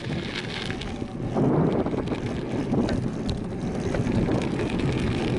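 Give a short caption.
Wind buffeting an action camera's microphone while riding a BMX track, mixed with tyres rolling over the packed dirt surface. The noise is loud and continuous, rising and falling in waves.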